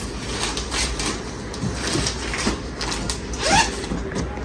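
Rustling, scratchy handling noise from cloth and its packaging being moved about, with a brief rising squeak near the end.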